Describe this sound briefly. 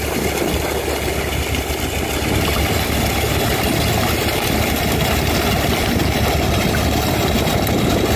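Inboard diesel engine of a large wooden fishing boat running steadily at low revs, a continuous low rumble as the boat moves slowly past.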